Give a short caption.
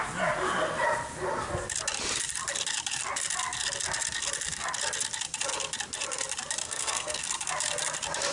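Dutch shepherd puppy making small dog noises while it grips and tugs a burlap rag.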